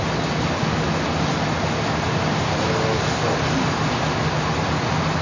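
Steady workshop background noise: an even hiss with a constant low hum, and no distinct knocks or clanks.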